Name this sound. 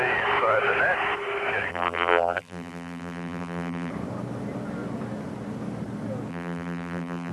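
soundtrack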